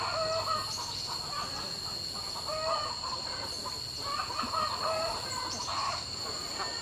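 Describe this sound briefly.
Farm poultry calling over and over in short clucking bursts, over a steady high insect drone.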